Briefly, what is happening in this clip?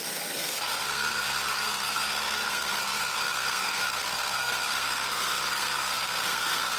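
A vacuum hose held at the drill bit hisses throughout.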